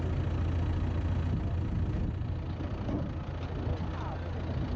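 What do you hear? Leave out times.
John Deere tractor's diesel engine running steadily with a low drone.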